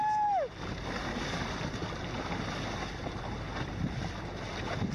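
Wind buffeting the microphone over water noise from a boat underway, a steady rushing hiss. In the first second a short high whistle rises, holds and falls away. The noise drops suddenly near the end.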